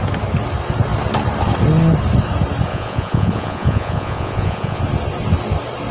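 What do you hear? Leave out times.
Light clicks and rustles of paper sticker sheets and a plastic cube being handled on a table, over a steady low background rumble.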